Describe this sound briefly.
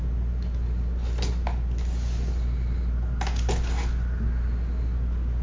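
Cardboard shipping case being handled and opened: scattered scraping, rustling and tearing of cardboard and packing tape.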